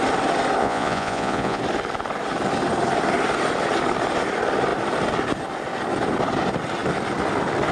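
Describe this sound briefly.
Light single-engine helicopter hovering close by, its rotor and engine noise steady throughout with a thin high whine over it. The helicopter holds a slung line to workers below.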